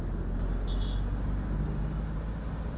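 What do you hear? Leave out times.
City street traffic.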